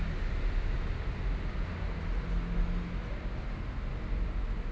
sitting in the Park, The park at night, Community-based park, Dogs barking, Traffic Sound, Binaural recordings, Zoom H4n+ Soundman OKM II